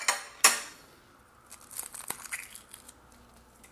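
Duck eggshell being cracked and picked apart by hand: a few loud crackles in the first second, then fainter scattered clicks and crinkles of shell.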